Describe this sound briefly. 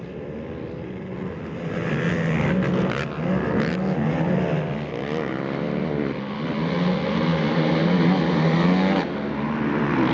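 Racing ATV engines revving up and down continuously as several quads ride the motocross track, the pitch rising and falling with the throttle.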